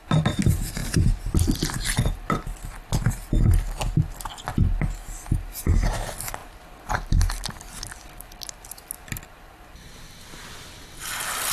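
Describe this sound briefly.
Metal tongs knocking and scraping in a glass dish of thick batter as a banana is coated, a series of separate taps.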